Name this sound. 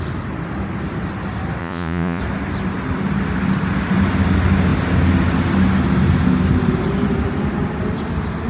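outdoor ambience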